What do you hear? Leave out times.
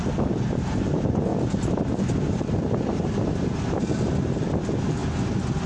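Steady road and engine noise from a moving vehicle, with wind buffeting the microphone through an open window.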